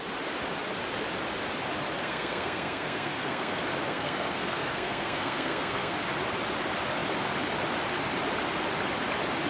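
A small, fast stream rushing over rocks in short cascades down a steep gully: a steady, even rush of water.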